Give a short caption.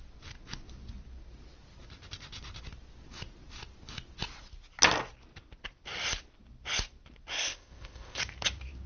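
Metal nail clipper cutting fingernails short.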